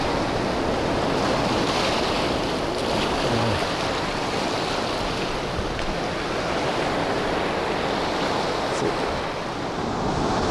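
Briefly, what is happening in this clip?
Sea surf breaking and foaming over rocks and washing up a sand beach: a continuous rushing wash that swells and eases. Wind rumbles on the microphone.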